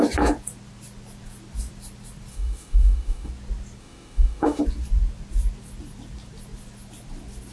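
Gouache paintbrush stroking across paper in short horizontal strokes: faint, quick scratchy brushing, with dull bumps of the hand and brush against the table. There is a brief louder sound at the start and another about four and a half seconds in.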